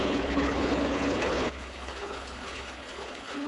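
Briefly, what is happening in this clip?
Wood-Mizer LT40 Wide band sawmill running, a noisy mechanical din over a steady low hum.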